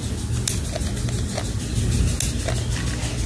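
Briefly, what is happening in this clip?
Smoke bombs sputtering out.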